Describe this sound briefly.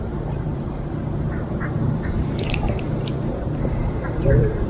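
A Daiwa spinning reel handled on the rod after a cast.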